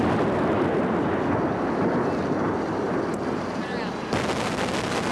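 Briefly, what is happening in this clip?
Implosion of the Sands Hotel tower: the long, loud rumble of the demolished building collapsing.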